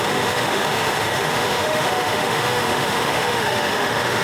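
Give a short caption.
Sherline benchtop milling machine running steadily, its 10 mm end mill taking a light cut along the side of a mahogany rifle stock as the table is fed by hand.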